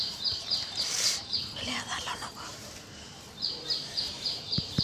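A bird chirping: quick high chirps about four a second, in two runs with a pause of about two seconds in the middle.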